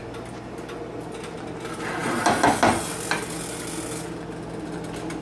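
A wooden spoon stirring beans in tomato sauce in a stainless steel pot, scraping for about two seconds with a few sharp knocks against the pot, starting about one and a half seconds in. A steady low hum runs underneath.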